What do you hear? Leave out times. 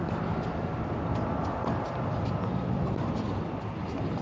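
Tennis rally.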